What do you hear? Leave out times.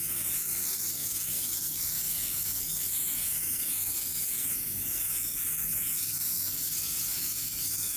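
Gravity-feed airbrush spraying paint with the air regulated to about 15 psi: a steady high hiss that swells and eases slightly as the trigger is worked.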